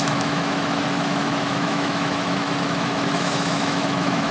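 Steady background hum: a constant low tone under an even hiss. There are a few faint clicks at the start and a brief soft rustle a little past the middle.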